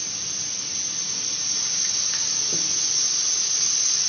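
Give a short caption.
Steam hissing steadily and loudly.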